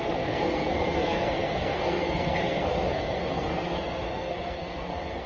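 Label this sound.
train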